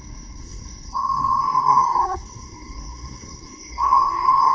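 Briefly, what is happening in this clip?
Eastern screech-owl giving its descending whinny, the territorial call.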